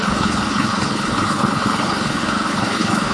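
Concrete mixer truck's engine running steadily as the truck discharges concrete down its chute.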